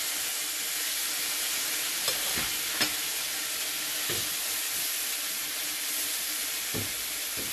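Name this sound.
frying meat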